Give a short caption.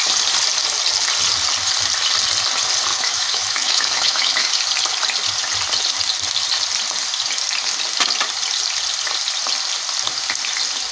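Potato wedges frying in shallow oil in a stainless steel pan: a steady sizzle, with a few light clicks and scrapes of a slotted spoon turning them in the pan.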